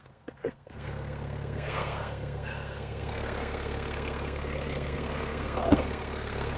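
Engine idling steadily, coming in suddenly about half a second in, with a loud knock right at the end.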